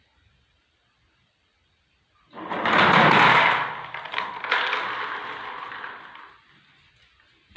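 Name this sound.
child voice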